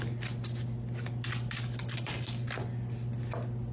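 A deck of round oracle cards being shuffled by hand: a run of quick, irregular clicks and flicks as the cards slide against each other. A steady low hum runs underneath.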